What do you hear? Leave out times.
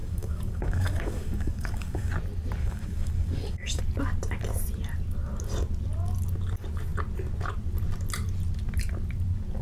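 Close-miked eating of rotisserie chicken: chewing with many wet lip smacks and mouth clicks, over a steady low hum.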